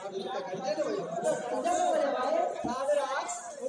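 Voices talking over one another, a busy mix of speech and chatter.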